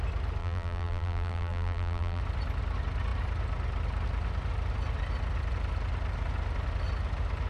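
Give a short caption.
1973 Ford 3000's 2.9-litre three-cylinder diesel engine running steadily under load while pulling a two-furrow mounted plough through the soil.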